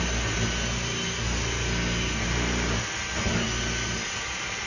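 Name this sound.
power drill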